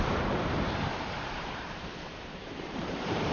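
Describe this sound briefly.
Sea waves washing onto the beach.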